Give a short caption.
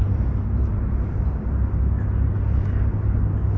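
Outdoor background noise heard while walking: a steady low rumble with a general hiss and a few faint clicks.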